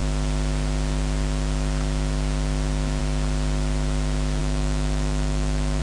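Steady electrical mains hum with a faint hiss underneath: the recording's background noise, no other sound.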